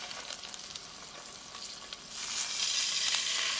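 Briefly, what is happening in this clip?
Salmon fillets sizzling in hot olive oil in a frying pan.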